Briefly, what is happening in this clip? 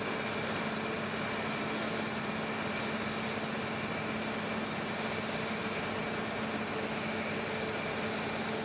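Steady mechanical drone of aircraft ground machinery running, with a constant low hum and a higher whine held throughout.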